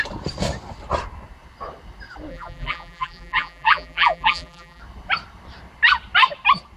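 Pomsky puppy yapping in a string of short, high barks and yips, one after another through the stretch, the loudest near the end.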